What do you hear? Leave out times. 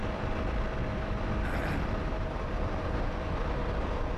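Wind rushing over the microphone of a KTM Duke motorcycle at highway speed, with the engine's steady hum underneath.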